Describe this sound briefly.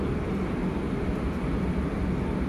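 Steady rumble and hiss of an M4 metro train running, heard from inside the passenger car.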